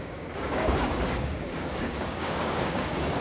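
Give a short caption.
JCB tracked excavator working: its diesel engine running under a dense rumble, with repeated metal clanks and crashes of sheet metal and debris as a shed is torn down.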